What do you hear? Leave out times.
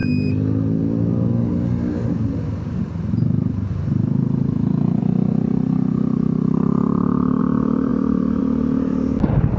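Motorcycle engine running in stop-and-go traffic, its pitch rising and falling as it speeds up and slows down.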